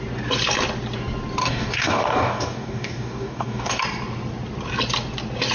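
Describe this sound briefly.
Metal kitchen tools clinking and knocking against a stainless steel pot, with short splashes and drips as lime juice is squeezed from a hand-held metal press into melted butter sauce.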